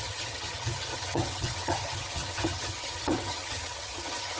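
Sliced beef and onions sizzling as they stir-fry in a hot skillet, with a spatula knocking against the pan a few times.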